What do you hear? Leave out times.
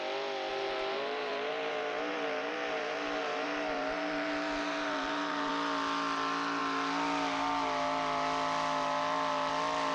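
Modified four-wheel-drive pulling truck's engine running at high revs under load as it drags a weight-transfer sled.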